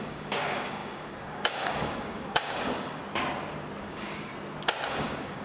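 A soda fountain machine's tap clicks open and shut about five times as a small glass is held under it. Each click is followed by a fading hiss of carbonated soda spraying into the glass. A low steady hum runs underneath.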